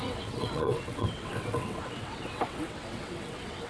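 Outdoor crowd ambience: faint scattered voices and movement over a low hiss, with a sharp click right at the start.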